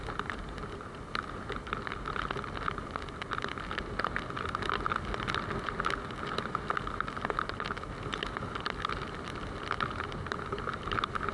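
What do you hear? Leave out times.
Raindrops hitting the camera during a motorcycle ride in heavy rain: many irregular sharp ticks over a steady hiss of rain and wet road.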